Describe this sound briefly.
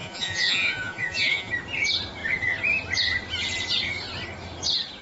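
Garden birds chirping and singing, a steady run of many short high chirps and trills.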